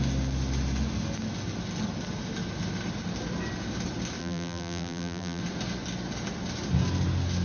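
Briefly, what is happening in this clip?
Shielded metal arc (stick) welding arc crackling steadily as a 6011 electrode runs a root pass on pipe.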